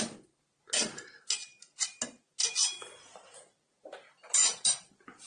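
A few light clicks and clinks, about six spread over several seconds, with silence between them; no motor is running.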